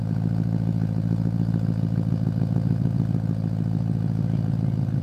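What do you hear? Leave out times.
BMW E92 M3's 4.0-litre V8 idling steadily through a Fabspeed exhaust with primary cat-bypass pipes, a resonated X-pipe and Max-Flo mufflers.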